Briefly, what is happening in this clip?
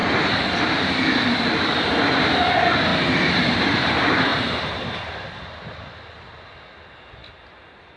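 A red regional multiple-unit passenger train passing a level crossing.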